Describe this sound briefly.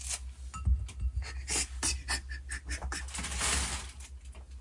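A person breathing heavily close to the microphone, with scattered clicks and rustling of handling.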